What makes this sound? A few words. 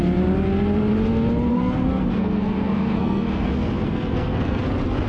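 motorcycle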